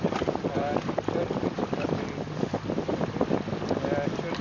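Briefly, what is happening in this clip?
Outboard motor of a Zodiac inflatable boat running steadily at low speed through brash ice, with wind buffeting the microphone in dense, irregular gusts.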